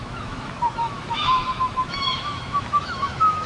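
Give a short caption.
Birds calling.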